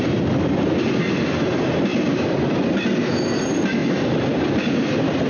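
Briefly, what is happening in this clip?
Norfolk Southern double-stack intermodal freight cars rolling past close by.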